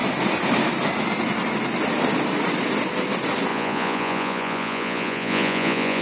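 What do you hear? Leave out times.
Engines of a wheel loader and a Hino dump truck running steadily while the loader loads the truck. A faint whine rises and falls in pitch now and then.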